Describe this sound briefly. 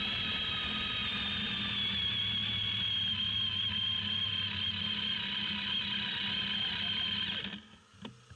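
Motorcycle engine running under way, its pitch rising and dipping with throttle changes and gear shifts.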